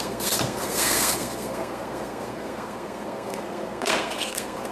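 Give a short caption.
Paper being worked with a pencil, a wooden ruler and a utility knife on a board: scraping and rubbing as an edge strip is trimmed off a paper folder along the ruler.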